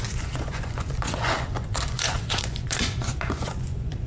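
Plastic wrapping crinkling and a cardboard Panini Gold Standard trading-card box being handled and opened, with a few sharp snaps of card and foil, the loudest a little after two and a half seconds in.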